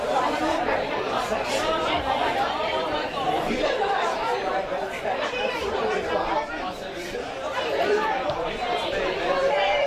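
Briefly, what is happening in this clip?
Several people talking at once close by, an indistinct chatter of voices that never breaks into clear words.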